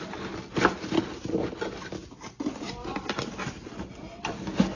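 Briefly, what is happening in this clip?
Cardboard packaging and tissue paper being handled as a box is unpacked.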